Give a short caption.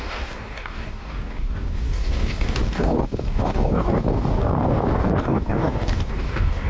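Wind buffeting the mountain biker's POV camera microphone, over the rumble of knobby tyres rolling fast on dirt singletrack, with scattered knocks and rattles as the bike goes over bumps and roots.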